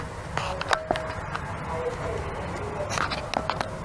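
Paper pages of a spiral-bound document being handled and turned on a counter, with a few sharp clicks and taps: a pair about a second in and a cluster around three and a half seconds.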